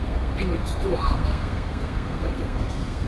龍圖公園, Da’an Dist., Taipei City - Morning in the park
Morning in the park